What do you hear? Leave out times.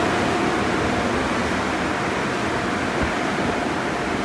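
Conveyor car wash tunnel in operation: a steady rush of water spray from the tunnel's nozzles and equipment.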